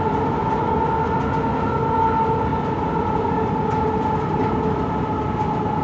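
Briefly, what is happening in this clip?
Light rail car running along the track, heard from inside the car.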